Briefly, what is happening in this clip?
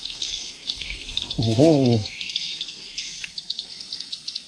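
Dense, rapid chirping of insects and birds.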